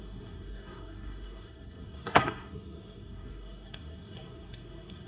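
A rubber-soled sandal slapping once onto a tile floor about two seconds in, over a steady low background hum, with a few faint ticks afterwards.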